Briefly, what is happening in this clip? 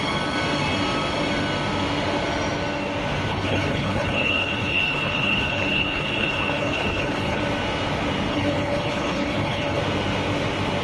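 A CAF Series 8000 electric metro train pulls into an underground station and slows to a stop. There is a steady rumble of wheels on rail and a layered electric whine from the traction equipment. After the train halts, a high steady tone sounds on and off.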